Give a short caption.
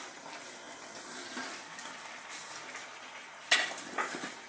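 Chunks of cooked tapioca dropped into a pot of simmering curry, with a few knocks, over a steady bubbling hiss.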